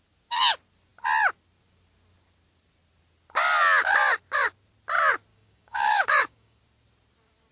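Juvenile common ravens calling: harsh caws that slide down in pitch. Two single calls come first, then a run of several close together between about three and a half and six and a half seconds in, and one more near the end.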